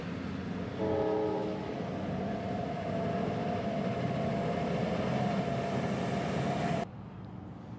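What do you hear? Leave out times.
Vehicles passing on a rain-wet road with tyre hiss.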